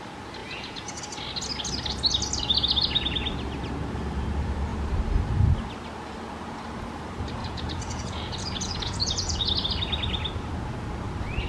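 House wren singing two songs, each about three seconds long: a rapid, bubbly jumble of trilled notes that tumble downward in pitch. Between them, a low rumble swells and cuts off sharply about five and a half seconds in.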